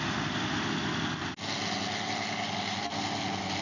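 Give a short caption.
Diesel engines of silage machinery (John Deere tractors and a forage harvester) running steadily under work.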